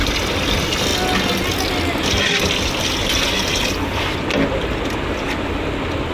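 Water pouring in a stream into a pot of fried onions and vegetables, with two sharp knocks about two and four seconds in.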